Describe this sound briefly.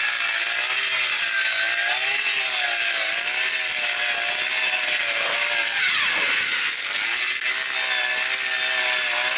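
Hand-held 2.5 hp earth auger's single-cylinder two-stroke petrol engine (49.9 cc) running at high throttle while its 15 cm auger bit bores into dry, hard-crusted field soil. The engine note wavers up and down.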